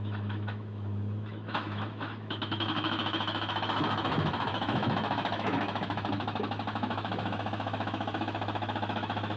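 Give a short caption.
Hydraulic rock breaker on an excavator hammering rapidly on stone, over the steady running of the excavators' diesel engines, with a few sharper knocks of rock.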